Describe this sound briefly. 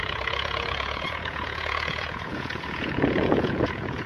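MTZ tractor's diesel engine running under load as it pulls a disc plow through the soil.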